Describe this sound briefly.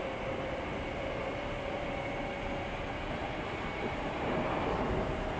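Hankyu 6300 series electric train running, heard from inside the passenger car: the traction motor whine rises steadily in pitch as the train picks up speed.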